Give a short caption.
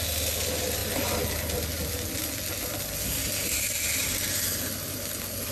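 Egg omelette sizzling steadily in a nonstick frying pan over a gas burner, with light scrapes as a spatula lifts its edge.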